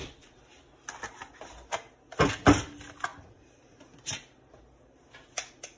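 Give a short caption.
Irregular kitchen handling noises: short clatters of objects being picked up and set down and bursts of crinkling packaging, coming in clusters with quiet gaps.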